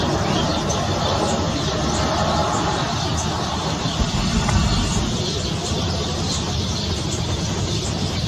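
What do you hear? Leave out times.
Open-air countryside ambience: small birds chirping over a steady hiss.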